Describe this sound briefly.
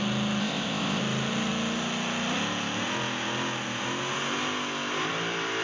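Supercharged engine of a super modified two-wheel-drive pulling truck running hard under load as it drags the sled.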